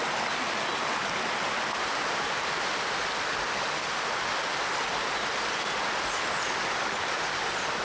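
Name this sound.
stream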